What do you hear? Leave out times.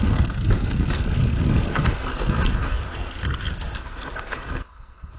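Mountain bike riding fast down a rocky dirt singletrack: wind buffeting the microphone, tyres running over dirt and rock, and scattered clicks and rattles from the bike over the bumps.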